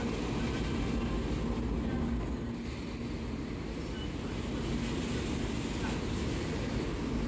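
Dibrugarh–New Delhi Rajdhani Express train running, a steady low rumble that swells briefly about two and a half seconds in, with a thin high whine over the swell.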